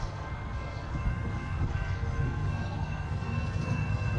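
Steady low rumble of an approaching freight train with a few thin steady high tones over it; near the end a Norfolk Southern diesel locomotive's horn starts to sound and holds on.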